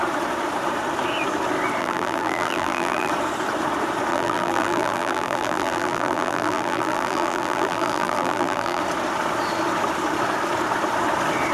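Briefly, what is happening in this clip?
Steady rush of shallow flowing water over stones, with a few short high chirps here and there.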